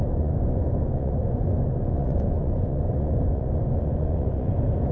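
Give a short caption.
Steady low rumble inside the cab of a DAF XF 106 truck driving on a highway: its 10.8-litre PACCAR MX-11 six-cylinder diesel running under even load, mixed with tyre and road noise.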